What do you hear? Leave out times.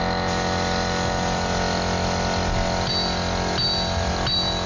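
Air compressor running steadily behind a spray gun's hiss of paint being sprayed, the hiss cutting out briefly now and then as the trigger is released.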